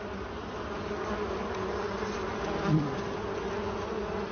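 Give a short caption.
Many bees buzzing together in a steady, even hum.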